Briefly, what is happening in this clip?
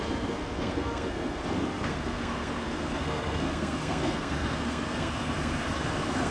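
An Irish Rail diesel multiple-unit railcar approaching and running past, its diesel engine and wheels growing steadily louder until it is close.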